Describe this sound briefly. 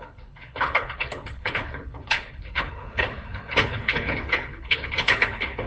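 Hands fitting a car's rear fender in the wheel arch: a dense run of irregular small clicks, scrapes and rubbing from bolts and fittings being worked into place, with no steady rhythm.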